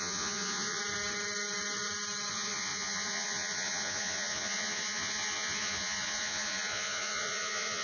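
Raptor 50 radio-controlled helicopter's two-stroke glow engine running at steady hovering speed with its rotors turning, holding one unchanging pitch over a high hiss.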